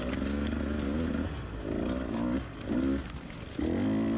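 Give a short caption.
Two-stroke Husqvarna enduro dirt bike engine revving up and down over and over as the throttle is worked.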